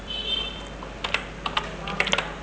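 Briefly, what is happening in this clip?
Computer keyboard keys typed in two quick runs of faint clicks with a pause between them.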